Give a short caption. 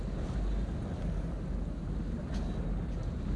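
Sailboat under sail: heavy wind rumble on the microphone over water rushing and hissing along the hull and through the wake.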